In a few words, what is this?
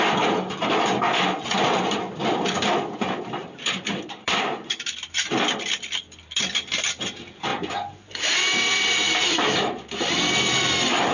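power tool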